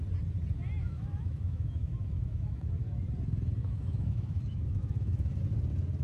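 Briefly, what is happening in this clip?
Street ambience.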